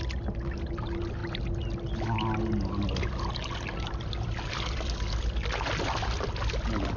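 Shallow water sloshing and splashing as fish are handled between a woven bamboo basket and a floating plastic tub, with a burst of louder splashing about four and a half seconds in.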